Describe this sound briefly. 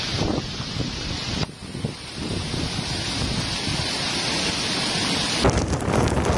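Typhoon wind and rain noise, heavy wind on the microphone, in several clips that change abruptly.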